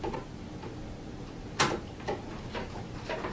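A hand screwdriver tightening a self-tapping screw through cloth into a wooden plug in a PVC pipe end: a few light, irregular clicks and ticks, the sharpest about one and a half seconds in.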